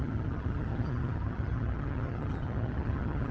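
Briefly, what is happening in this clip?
Steady road traffic on a wide city avenue: the rumble and tyre noise of passing cars and buses.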